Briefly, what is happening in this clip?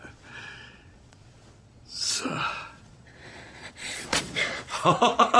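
Breathy sounds and a gasp.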